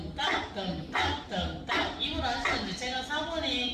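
Four sharp wooden knocks of drumsticks, evenly spaced about three-quarters of a second apart, over people talking.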